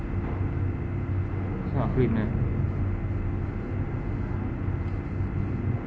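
A steady low hum runs throughout. About one and a half seconds in there is a short sound of a voice that falls in pitch.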